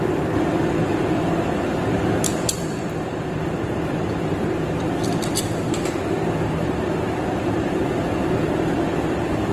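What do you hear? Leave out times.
Steady mechanical hum of a large workshop, with a few sharp metallic clinks as small steel parts are handled at a bench vise.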